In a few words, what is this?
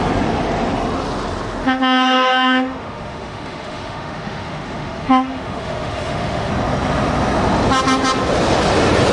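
truck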